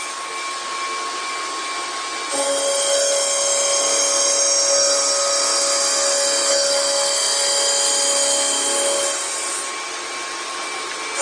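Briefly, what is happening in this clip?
CNC machining center's spindle driving a milling cutter across the flange face of a pump housing casting: a steady machine whine with the hiss of cutting. The cutting sound swells and eases off a few times as the cut goes on and pauses, with a few sharp clicks in the quieter stretch.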